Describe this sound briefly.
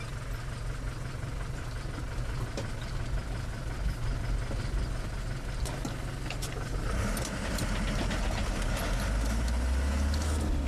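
Vehicle engine and road noise heard from inside the moving vehicle.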